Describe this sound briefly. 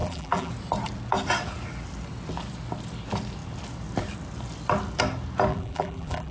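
Wooden spatula scraping and knocking against a nonstick frying pan while stirring minced chicken and onions, in irregular clusters of sharp taps, some with a brief metallic ring. Under it the food sizzles faintly in the hot pan.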